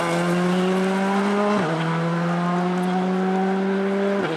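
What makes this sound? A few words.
rally car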